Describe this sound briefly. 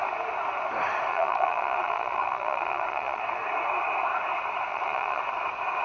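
Elecraft KX2 transceiver's speaker playing distant single-sideband voices from the 20-metre band, thin and narrow-sounding over steady hiss.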